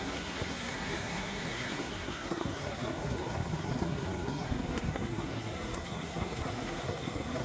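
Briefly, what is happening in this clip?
Steady wind rushing over the microphone with the running of a small motorcycle engine underneath, as the bike rides along a narrow road.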